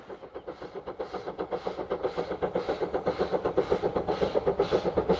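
Steam locomotive exhaust beat, a regular chuffing of about three beats a second that grows steadily louder as the engine draws nearer.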